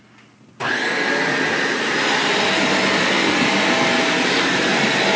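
Upright vacuum cleaner switched on about a second in, its motor whine rising as it spins up, then running steadily.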